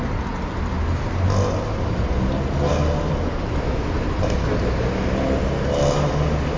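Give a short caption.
City street traffic running alongside, mixed with the steady low rumble of a bicycle rolling over sidewalk paving.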